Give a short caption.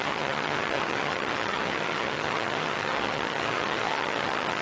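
Water pouring down the granite walls of a 9/11 Memorial reflecting pool.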